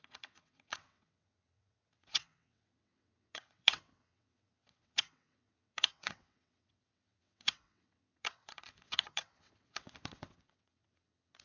Sound effects > Objects / House appliances
CMPTMisc Cinematis RandomFoleyVol5 Peripherals Laptop USB PlugIn&Out
Crunchy, metallic USB plug-in/out sounds with crisp contact and release transients. This is one of the several freebies from my Random Foley | Vol.5 | Peripherals | Freebie pack.
plug, unplug, metallic, transient, laptop, foley, crunchy, peripheral, USB, contact